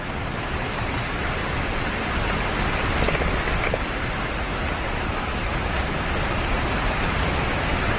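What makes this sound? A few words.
noise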